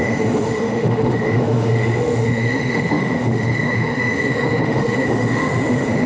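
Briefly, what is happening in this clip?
Kintetsu Yoshino Line train heard from inside the carriage, running with a steady rumble of wheels on rail.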